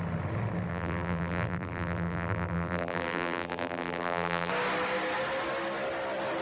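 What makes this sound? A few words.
drag car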